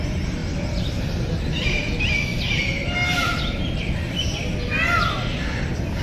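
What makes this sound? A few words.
birds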